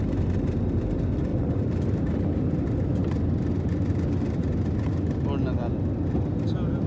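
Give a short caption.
Jet airliner engines at takeoff power, heard inside the cabin: a loud, steady rumble through the takeoff run and the climb away from the runway.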